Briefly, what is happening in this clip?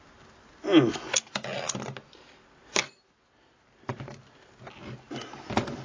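A wrench and small metal parts clinking and scraping against a sewing machine in two bursts of handling, with sharp clicks in between.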